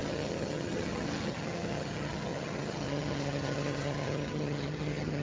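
Dirt late model race car's V8 engine running at a steady pitch, cutting off abruptly at the end.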